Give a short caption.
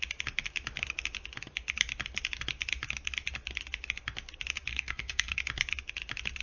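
Steady, fast typing on a 65% mechanical keyboard with BBN Tactile switches and PBT keycaps.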